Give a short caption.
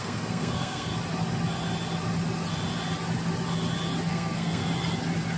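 Xinhuida XHD-65/90/65 three-layer cast stretch film line running: a steady machine hum and whir.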